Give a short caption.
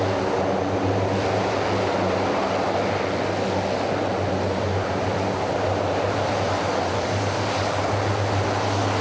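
Lockheed C-130J-30 Super Hercules turboprop engines and propellers running steadily as the aircraft rolls slowly past close by. The drone is even, a low hum with a hiss above it.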